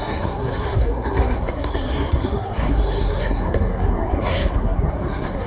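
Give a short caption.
Small birds chirping.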